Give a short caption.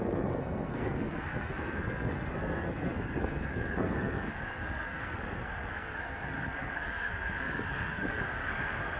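Jet engines of a Boeing 737-800 rolling out on the runway after landing, a steady roar that grows much louder as the airliner comes closer.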